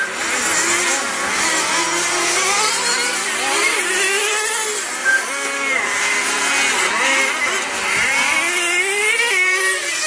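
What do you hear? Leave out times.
Several 1:10-scale nitro RC touring cars racing together, their small two-stroke glow engines overlapping in a high whine. Each engine's pitch keeps rising and falling as the cars accelerate and lift off through the corners.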